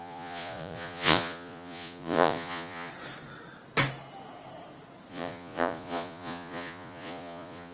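Kitchen knife cutting pork belly into pieces, with a series of sharp, irregular knocks of the blade against a cutting board.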